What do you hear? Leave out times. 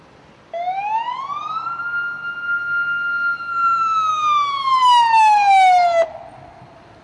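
Local police patrol car's siren sounding a single slow wail.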